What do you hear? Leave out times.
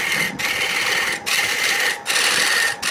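A wood lathe hums steadily as it spins a wooden cylinder.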